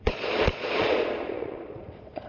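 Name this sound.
pistol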